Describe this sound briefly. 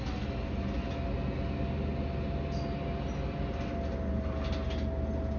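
Mercedes-Benz O345 Conecto city bus heard from inside the cabin.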